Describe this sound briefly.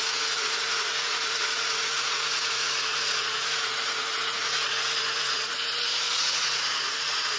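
Angle grinder with a cloth buffing wheel running steadily against the steel axe head, polishing it, with a single held whine.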